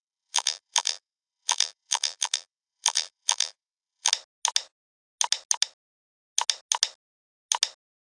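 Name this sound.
mouse click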